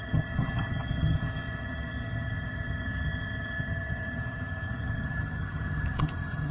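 Helicopter turbine engine running on the ground, heard from inside the cabin as a steady whine of several high tones over a low hum. A sharp click comes about six seconds in, and near the end a fast, even beating sets in.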